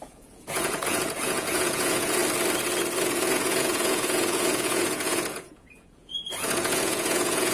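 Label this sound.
overlock machine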